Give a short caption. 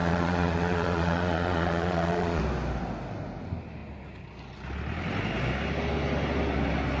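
Lovol tractor's diesel engine running steadily under load.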